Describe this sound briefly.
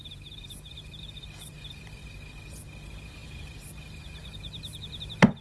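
Crickets chirping steadily.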